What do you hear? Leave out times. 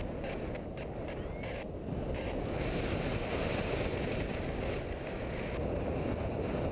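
Wind rushing over the microphone of a paraglider's harness-mounted camera in flight: a loud, steady, low rumble.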